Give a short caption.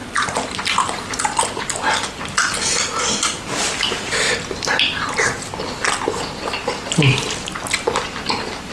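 Close-miked wet chewing and slurping of saucy, chili-coated seblak crackers, full of sticky mouth smacks and clicks, with a wooden spoon scooping in a stone mortar.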